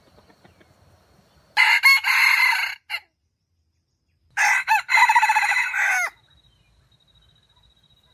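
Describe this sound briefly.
Red junglefowl rooster crowing again and again.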